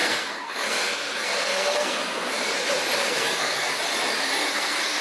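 Radio-controlled cars driving fast on a concrete floor: a steady rushing noise of motors and tyres, with a faint whine rising and falling about two seconds in. The noise eases off near the end.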